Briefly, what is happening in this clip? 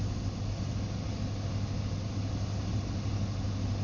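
Cessna 172's piston engine and propeller droning steadily on approach to land, heard from inside the cockpit, with a low hum and a hiss above it.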